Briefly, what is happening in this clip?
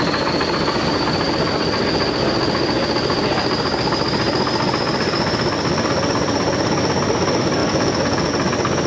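Class 20 diesel locomotive's English Electric eight-cylinder turbocharged engine working hard with the train on the move, a steady heavy rumble over the run of the wheels.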